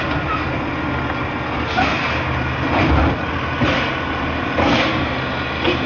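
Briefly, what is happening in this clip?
Automated side-loader garbage truck with its diesel engine running steadily, its hydraulic arm lifting a recycling cart and tipping it into the hopper.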